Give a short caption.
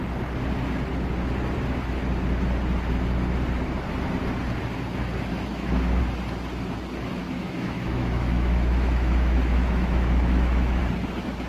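Boat engine running steadily under way, heard from on board, with water and wind noise; a low rumble swells and fades a few times.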